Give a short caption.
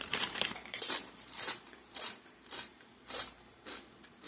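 Nacho cheese tortilla chip being bitten and chewed.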